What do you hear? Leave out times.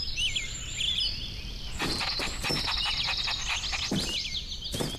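Garden ambience of small birds chirping and twittering in quick, high, sliding notes, broken by a few sharp clicks.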